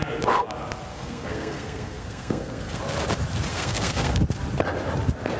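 A bowler's running footsteps on the artificial turf of an indoor net as he runs in and bowls a cricket ball, with a few sharp knocks near the end.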